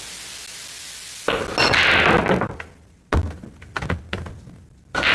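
Pool balls clacking on a pool table: a quick dense run of sharp ball-on-ball clicks about one and a half seconds in, then a few single knocks, and another short cluster near the end.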